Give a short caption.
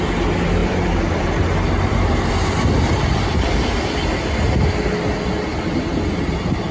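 East Midlands Railway Class 222 Meridian diesel multiple unit passing close by, its underfloor diesel engines running and wheels rumbling on the rails.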